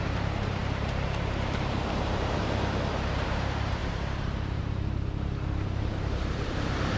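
Wind buffeting the microphone with a low rumble over the steady wash of surf on a sand beach; the hiss of a breaking wave swells near the end.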